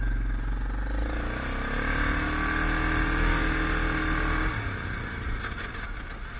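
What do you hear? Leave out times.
Yamaha Grizzly 700 ATV's single-cylinder engine running on the move, its pitch climbing and easing off several times as the throttle is worked over the trail.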